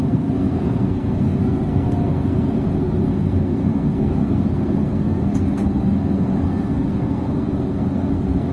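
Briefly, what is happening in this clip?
Berlin S-Bahn electric train running along the track, heard from inside the driver's cab: a steady rumble of wheels on rails.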